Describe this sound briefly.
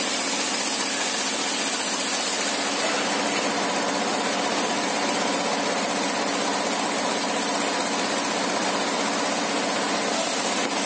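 Engine-driven 60-inch circular sawmill running steadily while its blade rips a long plank into a thin board: a constant engine drone.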